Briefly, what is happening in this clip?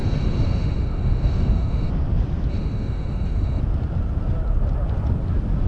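Wind buffeting the microphone outdoors, a loud steady low rumble, with faint distant voices now and then and two brief clicks.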